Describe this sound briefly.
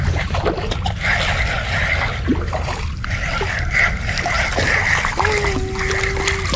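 Wind rumbling on the microphone, with light splashing and dripping of water at the shoreline.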